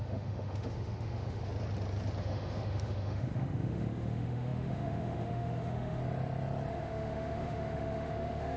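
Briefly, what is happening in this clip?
Side-by-side UTV engine running under way, its pitch steady for stretches.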